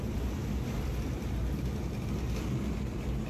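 Loud, steady low rumble of city street noise and passing traffic, picked up by a handheld phone microphone.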